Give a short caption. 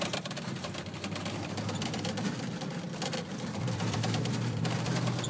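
1980 Ford F-150 4x4 pickup's engine pulling steadily while driving a rutted dirt trail, heard from inside the cab over a constant rumble of tyres and road noise.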